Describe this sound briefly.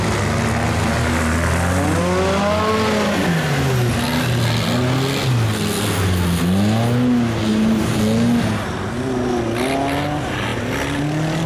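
Off-road 4x4 trucks' engines revving hard through deep mud, several at once. Their pitch rises and falls again and again as the throttle is worked, over the hiss of spinning tyres and spraying mud.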